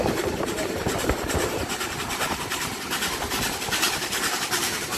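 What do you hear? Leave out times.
Two steam trains running side by side, heard from aboard one of them.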